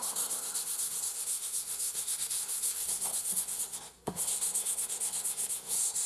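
Hand sanding of a painted wooden panel with a handheld sanding pad: quick back-and-forth scratchy strokes, about five a second, with a brief pause about three and a half seconds in.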